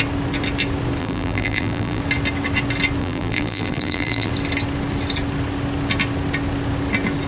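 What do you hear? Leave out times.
Campbell's dwarf hamster scratching and shuffling at a plastic wheel and in paper bedding: faint scattered scratches.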